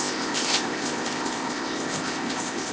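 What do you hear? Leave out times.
Wet hands squeezing and scooping minced beef in a glass bowl: soft, wet squelching.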